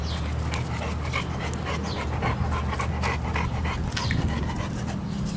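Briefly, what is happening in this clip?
Bullmastiff puppies panting as they move about on concrete, with many small sharp ticks of their claws on the floor. A steady low hum runs underneath.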